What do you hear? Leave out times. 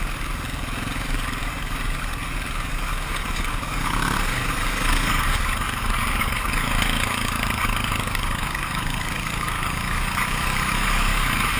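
KTM 530 EXC dual-sport motorcycle's single-cylinder four-stroke engine running steadily under way, mixed with wind rush on the helmet camera and tyres on gravel; the level swells and eases gently with the throttle.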